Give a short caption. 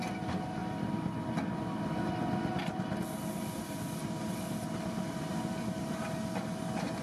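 Steam-driven Frick circular sawmill running under load: the head saw cutting a hardwood log as the carriage feeds it, a steady mechanical din with a faint ringing tone from the mill. Two short bursts of hiss come from the air-powered set works and dogs, and a few sharp knocks sound as the log is handled.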